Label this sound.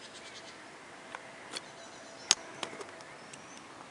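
bird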